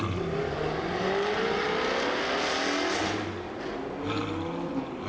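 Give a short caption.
Ferrari F12 N-Largo's 6.3-litre V12 being revved and driven slowly.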